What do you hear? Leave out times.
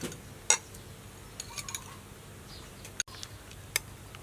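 Metal spoons clinking and scraping against ceramic soup bowls and a plate as pork soup with stuffed wax gourd is served out.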